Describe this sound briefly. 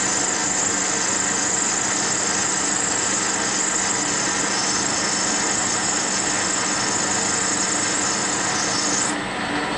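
Metal lathe running, turning brass bar stock in a four-jaw chuck, with the cutting tool taking slices off to bring a model steam-engine piston down to diameter.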